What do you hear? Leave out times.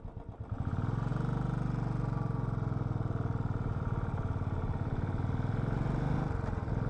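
Motorcycle engine running with a slow, even thumping.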